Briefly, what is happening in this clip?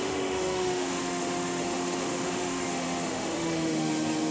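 Two-stroke engine of a Kisan Kraft KKC SP6522 chainsaw running steadily while its carburettor screws are turned.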